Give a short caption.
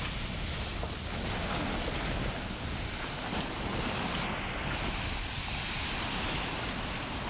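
Strong wind buffeting the microphone: a loud, steady rumbling rush.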